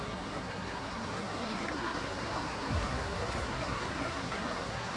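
Steady rush of a mountain stream's flowing water, with a dull low thump about three seconds in.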